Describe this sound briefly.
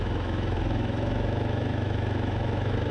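Off-road motorcycle engine running at low, slowly rising and falling revs as the bike rides over rough ground, with no hard revving.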